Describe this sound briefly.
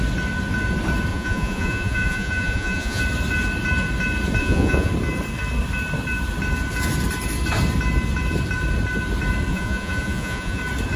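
Coal cars of a Union Pacific coal train rolling steadily past a grade crossing: a continuous rumble of wheels on rail with occasional clicks. The crossing's warning bell rings throughout as a steady high tone over the rumble.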